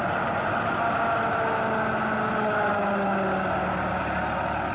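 New Holland Ghazi diesel tractor running under load, driving a PTO-powered corn silage cutter and blower as stalks are fed in, in one loud, steady mechanical din. The engine note dips slightly about halfway through as the cutter takes the load.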